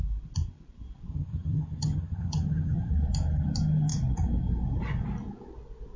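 Computer mouse clicking about seven times, single sharp clicks at uneven gaps, with a faint low rumble in the middle.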